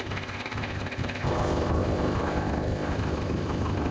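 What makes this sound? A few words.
vehicle engine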